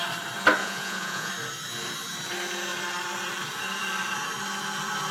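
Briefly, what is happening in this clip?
Yoocnc 3040 desktop CNC router's spindle and end mill cutting red acrylic sheet.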